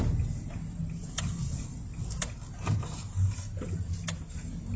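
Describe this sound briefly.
Honda N-BOX's three-cylinder kei-car engine and road noise heard from inside the cabin while driving and turning.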